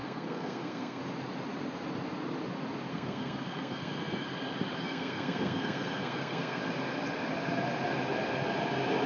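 São Paulo Metro fleet P train pulling out of the platform: a steady running noise, with an electric traction-motor whine that sets in about three seconds in and grows louder as the train gathers speed.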